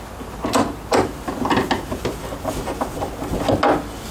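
Hand screwdriver driving the screws of a cover plate onto an electrical receptacle box: a few scattered sharp clicks and taps, the sharpest about three and a half seconds in.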